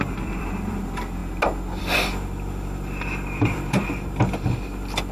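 Car interior with the car running, a steady low hum. Over it come several sharp clicks, the loudest about one and a half seconds in and a cluster in the second half, and a brief rustle, like handling in the cabin.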